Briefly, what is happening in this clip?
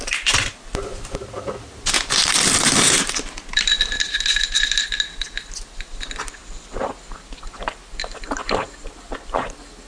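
Close-up sounds of snack packaging being opened and handled: a clear plastic tub of nuts opened, and plastic wrappers crinkling and tearing in repeated bursts.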